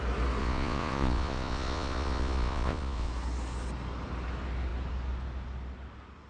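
A sharp click as the cab door is opened, then outdoor road traffic noise over a steady low rumble as the driver steps out. The sound fades away near the end.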